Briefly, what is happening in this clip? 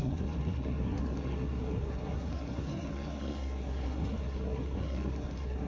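Steady low road and engine rumble heard inside a 4x4 car driving on winter tyres over packed snow and ice.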